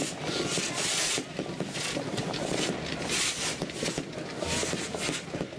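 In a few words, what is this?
fireworks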